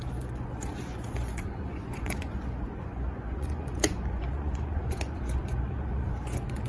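Handling noise from a leather sling bag being touched and turned over: scattered light clicks and rubbing, with one sharper click about three and a half seconds in, over a steady low hum.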